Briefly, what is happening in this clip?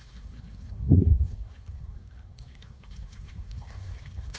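Water sloshing and trickling as a cylindrical bamboo fish trap is handled in a shallow muddy ditch.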